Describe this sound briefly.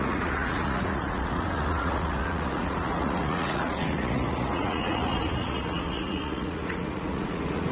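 Road traffic going by: vehicles pass one after another, swelling and fading.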